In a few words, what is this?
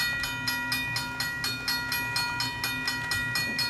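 crossing bell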